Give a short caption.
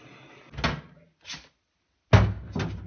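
Fridge door and plastic crisper drawer being opened and handled: a few sharp knocks.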